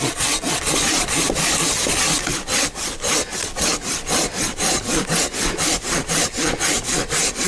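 A curved folding pruning saw cutting through a dead log with fast, even push-and-pull strokes, about four a second, stopping near the end.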